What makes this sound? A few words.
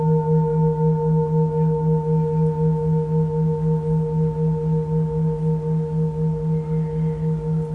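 singing bowl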